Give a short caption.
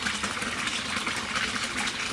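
Water running and splashing steadily into a garden goldfish pond, an even, unbroken rush.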